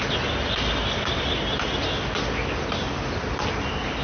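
Footsteps of shoes on a paved path, a sharp step about every half second, the last one the loudest, over faint bird or insect chirps and a steady low outdoor background.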